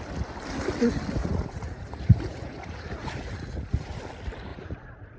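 Wind blowing across a phone's microphone as a steady rushing noise, with a couple of sharp low thumps from gusts, the loudest about two seconds in.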